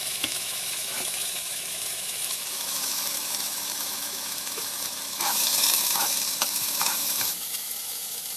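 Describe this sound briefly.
Beef sizzling as it fries in a nonstick skillet while being stirred, with a few sharp taps of the utensil against the pan.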